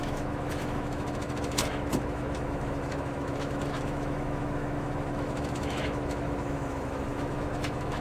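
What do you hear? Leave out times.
Fishing boat's engine and hydraulic line hauler running with a steady hum while longline gear is hauled aboard. Scattered clicks and knocks of gear sit on top.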